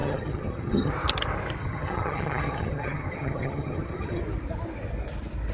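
Fokker D.XXI fighter's piston engine droning in flight at a distance, a steady low rumble, with people talking close by.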